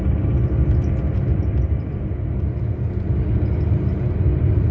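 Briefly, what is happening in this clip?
Steady low rumble of a moving passenger train heard from inside the carriage.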